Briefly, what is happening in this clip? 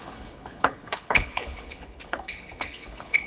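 Table tennis rally.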